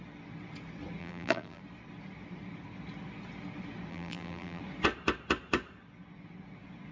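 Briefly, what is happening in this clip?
A wooden spoon stirring a saucy stir-fry in a square nonstick pan, knocking against the pan's sides now and then over a steady low hum.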